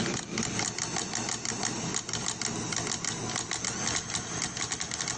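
Power drill spinning a Puch ZA50 moped motor's flywheel and bare crankshaft, a steady whir with rapid, irregular sharp clicks on top. With no cylinder fitted, the crankshaft slaps around and hits the cases as it turns.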